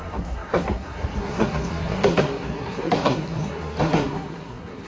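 Hiroden Green Mover APEX low-floor tram running over a steel girder bridge. Its wheels clatter over the rail joints, often in close pairs, over a steady rumble that swells in the middle and fades near the end.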